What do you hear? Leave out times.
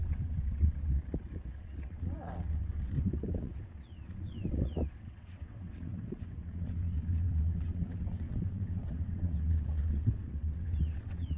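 Safari game-drive vehicle's engine running as the vehicle creeps forward, a steady low rumble that swells and eases with the throttle.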